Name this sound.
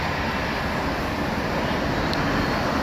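jet airliner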